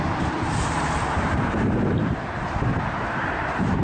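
Road traffic going by: a steady rush of tyre and engine noise with a low rumble.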